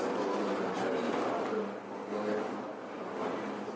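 A man's voice talking over steady noise from a crowded room, fading after about two seconds into quieter background voices and room noise.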